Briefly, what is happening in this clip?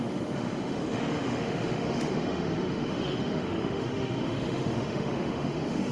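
A train running through the station with a steady rumble.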